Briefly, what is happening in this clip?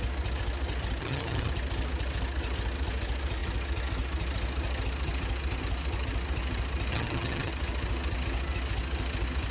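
Tractor engine running at a steady speed, driving the sprayer's pump while the tank and hoses are flushed out; a loud, even hum throughout.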